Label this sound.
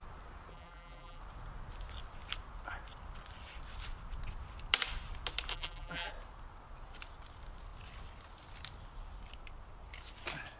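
hand saw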